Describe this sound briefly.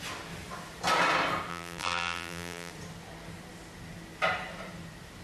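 Metal bowls and plates clattering and scraping against each other as they are set onto a stacked tower.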